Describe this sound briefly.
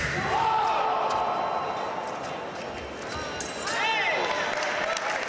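Sabre fencing in a large, echoing hall: repeated sharp knocks and thuds of footwork on the piste and of blades meeting, over a steady wash of background voices.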